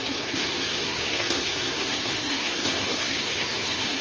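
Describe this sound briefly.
Chicken wings sizzling in oil and soy sauce in a wok over a gas flame: a steady crackling hiss, with a few light clicks as the pieces are turned.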